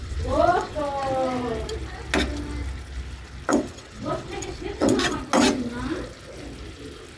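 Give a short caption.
Curry simmering in a wide black kadai over a steady low hum.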